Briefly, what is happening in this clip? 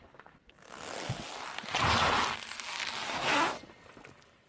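A car tyre crushing objects.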